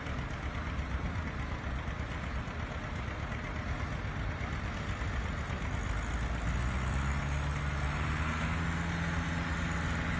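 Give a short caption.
John Deere 2510 tractor's four-cylinder engine rumbling unevenly.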